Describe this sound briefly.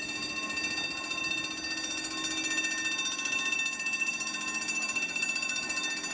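Snaefell Mountain Railway electric tramcar moving slowly along its rails. A steady high metallic whine of several tones sits over a fast rattle.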